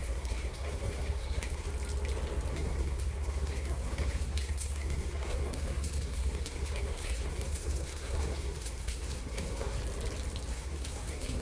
Paderewski Dr, Buffalo, NY, USA - Abandoned Walkway at Buffalo Central Terminal - Dripping Rain & Distant Trains
Buffalo Central Terminal was an active station in Buffalo, New York from 1929 to 1979. Now abandoned, much of the building infrastructure remains and there is active railroad use nearby. This recording is with a H2N as rain falls through the holes in the ceiling of the abandoned walkway and a few trains rumble slowly by in the near distance. City sounds (cars, sirens) can be heard as well (and also a swooping seagull).
New York, United States of America, 18 May 2020